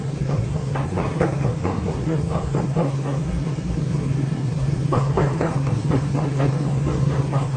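Rapid chopping strokes at about three a second, stopping for a moment about three and a half seconds in and then going on, over a steady low hum.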